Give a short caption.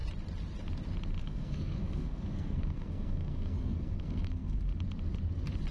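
A sedan driving on a rough dirt road, heard inside the cabin: a steady low rumble of tyres and engine.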